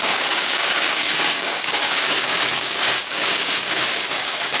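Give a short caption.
Thin clear plastic packaging bag crinkling and rustling as it is pulled open and worked off a new backpack, easing briefly a couple of times.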